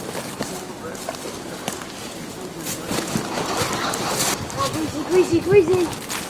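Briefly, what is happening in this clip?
Footsteps rustling through dry leaf litter.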